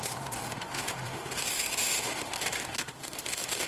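Plastic packaging crinkling and rustling in the hands as packets are handled, a dense run of irregular crackles.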